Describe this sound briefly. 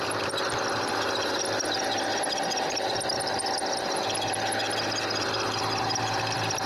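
Garden railway train running along the track, heard from on board: a steady mechanical whine with a constant high tone over the rumble of wheels on the rails.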